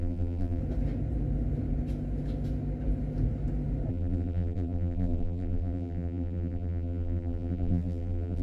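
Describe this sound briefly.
Electric tram running along its track: a steady low rumble and hum, with scattered clicks from the rails.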